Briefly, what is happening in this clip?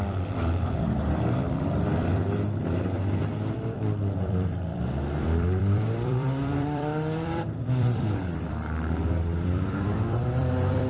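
Several gutted compact demolition-derby cars' engines revving hard at once, their pitches rising and falling over and over as the drivers accelerate, brake and reverse into each other.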